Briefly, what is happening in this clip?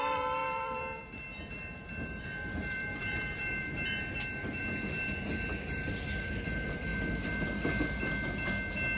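CN freight locomotive's multi-chime air horn sounding several blasts for a grade crossing.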